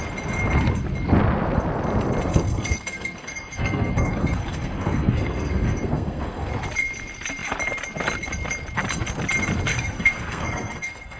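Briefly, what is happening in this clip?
Mountain bike riding fast down a rocky dirt singletrack: tyres rolling over loose rock and dirt and the bike rattling over the bumps, a continuous rough, uneven noise. A thin steady high tone runs underneath most of it.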